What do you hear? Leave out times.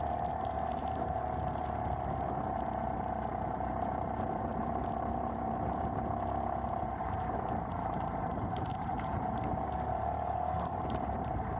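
Beta Alp trail motorcycle's single-cylinder four-stroke engine running steadily under load as the bike climbs a rough lane.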